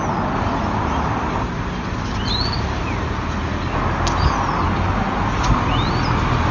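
Small birds chirping in short high calls over a steady background hum of distant traffic, with two brief knocks about halfway through.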